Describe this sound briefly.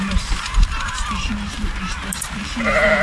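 Sheep bleating: a run of short, low calls.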